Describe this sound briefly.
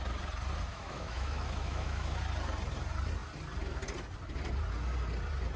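Sinotruk concrete mixer truck's diesel engine rumbling deep as the truck drives slowly past at close range, growing louder as it draws level.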